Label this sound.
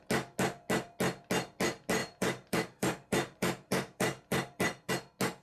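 hammer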